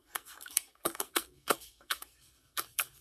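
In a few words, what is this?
kisses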